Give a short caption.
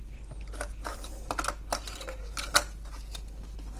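Irregular clicks and crackles as solder is fed onto a large battery post heated by a 150 W soldering iron: rosin flux spitting on the hot joint, mixed with small handling knocks. A steady low hum runs underneath.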